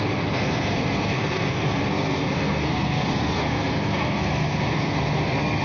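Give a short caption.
Mealworm separating machine running: a steady mechanical hum and rumble from its motor-driven sieve screens and the blower that clears off shed skins.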